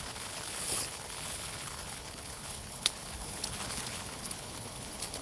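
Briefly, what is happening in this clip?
Rain falling steadily as an even pattering hiss, with three sharp ticks standing out from it.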